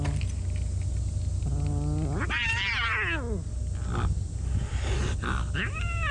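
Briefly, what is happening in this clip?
Two stray domestic cats growling and yowling at each other in a fight.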